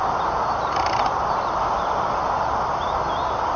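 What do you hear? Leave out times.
Steady rushing background noise.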